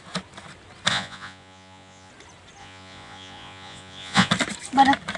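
Plastic trigger spray bottle squirting in short bursts: a single squirt about half a second in, then a quick run of several squirts near the end.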